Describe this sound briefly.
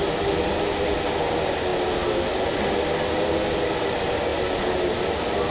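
Bausch + Ströbel vial filling, plugging and oversealing machine running.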